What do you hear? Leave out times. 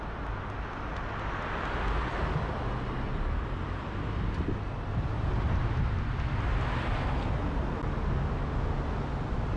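Urban street traffic heard from a moving car: a steady low road rumble.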